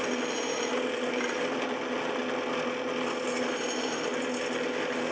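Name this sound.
drill press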